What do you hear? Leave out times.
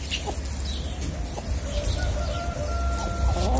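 A flock of hens clucking as they forage.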